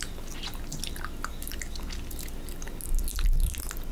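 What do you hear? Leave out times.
Close-miked wet mouth sounds of ASMR spit painting: a steady stream of tongue clicks, licks and lip smacks on the fingers.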